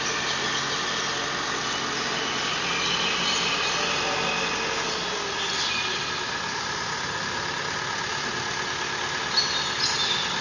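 Mobile crane's engine running steadily while it hoists a tall steel lattice frame, a constant low hum with a faint glide in pitch about five seconds in.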